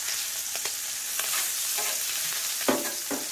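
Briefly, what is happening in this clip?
Bacon and sliced onions sizzling in their grease on a Blackstone 22-inch tabletop griddle over medium heat, a steady hiss.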